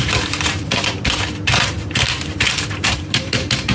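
Rolling pin crushing hard caramelised-sugar nut praline inside a plastic bag: rapid, uneven crunching clicks, about three a second.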